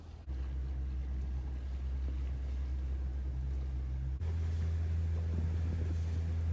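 A motorboat engine runs with a steady low rumble. It gets louder about half a second in and shifts to a slightly different low pitch a little past halfway.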